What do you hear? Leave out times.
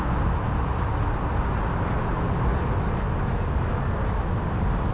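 Steady road and traffic noise with a heavy low rumble.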